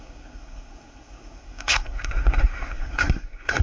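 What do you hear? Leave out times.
Camouflage netting rustling loudly against the microphone in two stretches.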